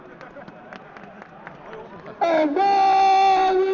Ultras from football club FC Copenhagen supports their team in a 5-1 defeat against FC Midtjylland